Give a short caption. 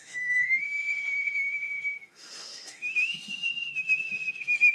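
A person whistling a slow, wavering tune, the pitch gliding between notes in several long phrases with short breaks between them.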